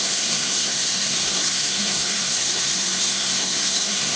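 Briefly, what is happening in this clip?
GWR King class 4-6-0 No. 6023 standing in steam, with a steady hiss of escaping steam.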